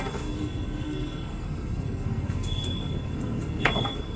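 Steady low background hum with a couple of sharp handling taps, one right at the start and one near the end, as samosa dough is folded and pressed by hand.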